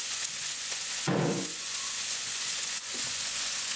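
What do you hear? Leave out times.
Sliced negi and onion sizzling steadily in a hot frying pan while being stirred with wooden chopsticks, with a few light knocks of the chopsticks on the pan. One louder thump comes late on, where the boiled spaghetti goes into the pan.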